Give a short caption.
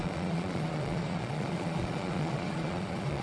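Airbus A320 jet engines heard from on board: a loud, steady rush of engine and air noise.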